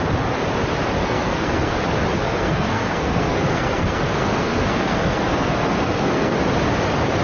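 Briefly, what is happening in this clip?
Heavy ocean surf breaking and washing over coastal rocks.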